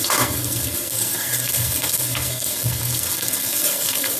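Rohu fish pieces frying in hot mustard oil in a kadai, a steady sizzle, with a spoon whisking a spice and yoghurt paste in a bowl: one sharp knock just after the start and a few quick clicks near the end.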